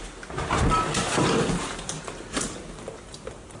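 Cardboard box being pulled open by hand, with scattered rustles, scrapes and light knocks.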